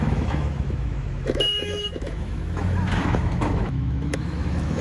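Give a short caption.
Cars pulling away one after another, engines running and revving.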